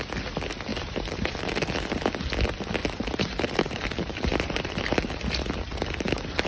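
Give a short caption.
Rain falling steadily on a wet street, with scattered sharp taps of drops.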